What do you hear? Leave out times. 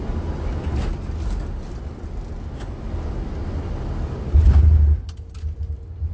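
Cockpit noise of an Airbus A330 rolling out after landing.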